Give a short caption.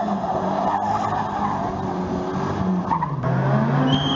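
Classic Lada rally car's four-cylinder engine revved hard, its pitch climbing and dropping again and again through gear changes as it accelerates and slides through corners, with tyres skidding on the asphalt.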